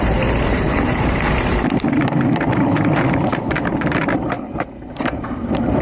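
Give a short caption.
Handling noise on a handheld phone microphone: a steady rumble.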